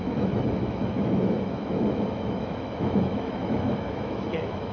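Interior running noise of a London Underground Central line 1992 stock train in motion: a steady, loud rumble of wheels on the track with the carriage rattling and a few light knocks.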